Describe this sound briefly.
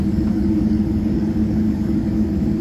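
Cabin noise of a Boeing 777-300ER taxiing.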